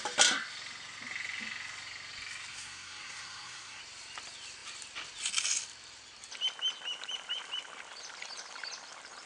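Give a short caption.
Open-air cooking ambience: a wood fire crackling under a wok, with birds chirping.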